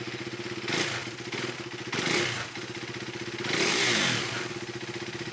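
KTM RC 390's single-cylinder engine catching on the electric starter, then idling with three quick throttle blips, the third and biggest about three and a half seconds in, before settling back to a steady idle.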